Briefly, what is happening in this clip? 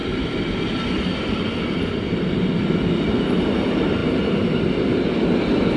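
Ae 4/7 electric locomotive pulling away with a rake of passenger coaches.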